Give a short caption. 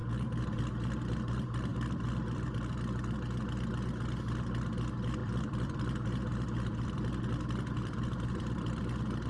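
Cammed 6.1-litre Hemi V8 of a 2009 Dodge Challenger SRT8 (Inertia SRT MAX Plus cam, catless midpipes, resonator delete, stock mufflers), heard at the tailpipes.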